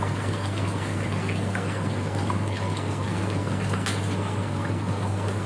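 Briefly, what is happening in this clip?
Backwash flush water from a water filter tank pouring out of a PVC drain pipe and splashing onto a tiled floor.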